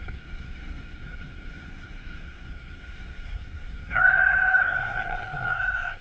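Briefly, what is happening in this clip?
Water rushing and hissing past the hull and foils of a Windrider Rave hydrofoil trimaran at speed.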